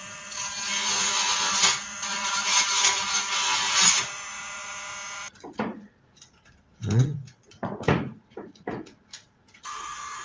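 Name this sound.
rotary tool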